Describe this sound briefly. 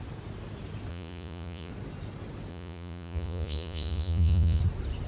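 Songbirds chirping outdoors.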